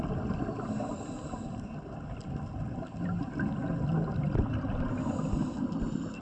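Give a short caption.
Scuba regulator breathing underwater, heard through a camera housing: a continuous bubbling wash of exhaled air.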